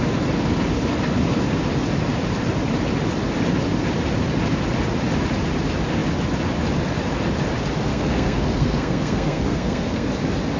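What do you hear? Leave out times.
Steady heavy rain.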